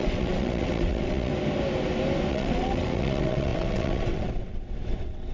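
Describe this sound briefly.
A small city bus running slowly, heard from inside.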